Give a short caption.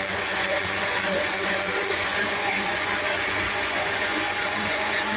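Push-down personal blender running steadily, its motor puréeing chopped green peppers, celery and leeks with water into a green liquid.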